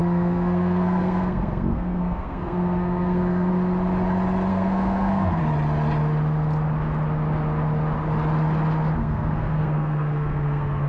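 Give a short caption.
Audi S3 (8Y) turbocharged 2.0-litre four-cylinder engine driving under steady load, a loud drone that steps up and down in pitch a few times as the gears change, over a steady rush of road noise.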